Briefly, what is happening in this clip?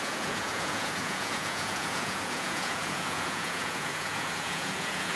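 Several OO gauge model trains running at once: a steady whirr of small electric motors and wheels rolling on the track, with a faint steady high whine.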